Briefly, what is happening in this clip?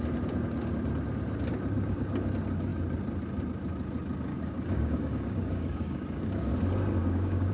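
Vehicle engine running under way, heard from inside the cab: a steady low drone whose pitch climbs gradually.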